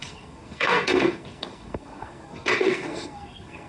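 Aluminium cooking pot and lid clanking as they are handled: two clanks about a second in, and another near three seconds.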